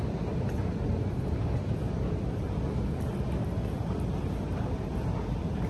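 Steady low rumble of background noise in a large underground station concourse, with a few faint ticks.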